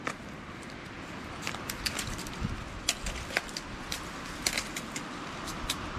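Dry dead branches and twigs cracking, snapping and scraping as a fallen tree is dragged by hand, in a scatter of sharp irregular snaps over a low steady rumble.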